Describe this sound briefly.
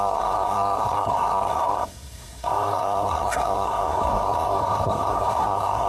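A steady droning hum of several tones, with low knocks and rustles of handling close to the microphone.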